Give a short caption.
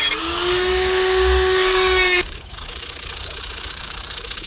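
Small handheld rotary tool with a long thin bit whining as it bores into a wooden knife handle, its pitch dipping and rising under load.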